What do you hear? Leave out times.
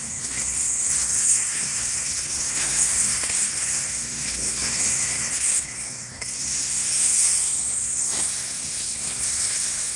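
High-pressure plural-component spray gun hissing steadily as it sprays black coating, with three brief letups in the spray.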